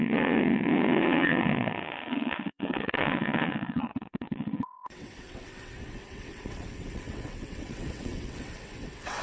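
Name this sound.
dirt bike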